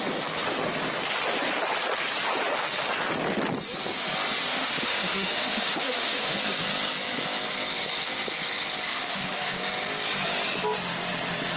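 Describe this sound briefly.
Wind buffeting the microphone over road and traffic noise from a moving car.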